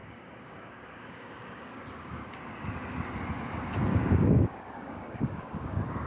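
Street traffic, a vehicle passing with the noise building up over a few seconds, and wind buffeting the microphone, loudest in a rumble about four seconds in that cuts off suddenly.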